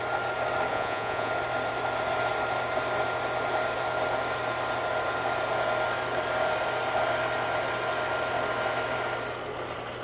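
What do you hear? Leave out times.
Vertical bandsaw running, its blade cutting into a block of wood with a steady hum and whine. The blade is set up for cutting steel, not wood.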